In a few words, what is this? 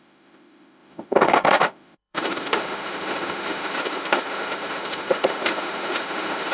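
hand saw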